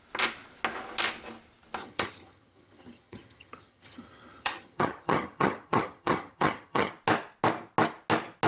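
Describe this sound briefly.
Mallet striking a chisel to chop out a notch in a small hardwood block: a few scattered knocks.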